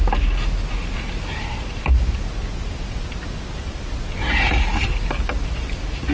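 Work in a dirt trench around a buried PVC pipe with a wooden handle: a handful of sharp knocks and a short scrape, the loudest knock about two seconds in, over a low rumble.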